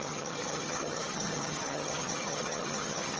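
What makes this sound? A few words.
film projector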